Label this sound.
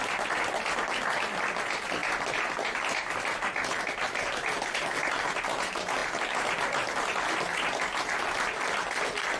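audience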